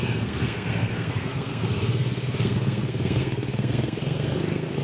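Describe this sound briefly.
Street traffic passing close by.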